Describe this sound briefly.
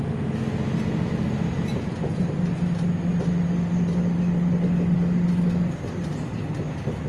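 City bus engine and drivetrain running as the bus drives along, heard from inside the cabin, with a whine that rises as it picks up speed and occasional clicks and rattles.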